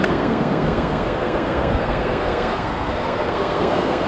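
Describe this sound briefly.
Ocean surf washing steadily against the boulders of a rock jetty, with wind on the microphone.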